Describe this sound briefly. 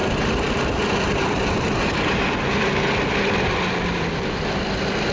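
Snowmobile engine running steadily at travelling speed, heard from the cargo sled it is towing, over a steady rushing noise.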